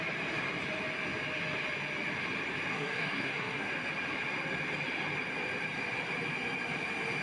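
Moscow Metro Moskva-2020 train running alongside the station platform: a loud, steady rush of wheels and traction with a high whine held throughout.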